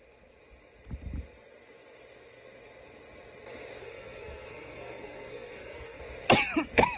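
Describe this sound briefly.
A man coughing loudly and repeatedly, with throat clearing.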